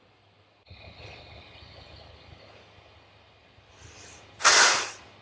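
Sleeping golden retriever lets out one short, loud breath through its nose about four and a half seconds in, just after a fainter breath in, over a soft steady hiss.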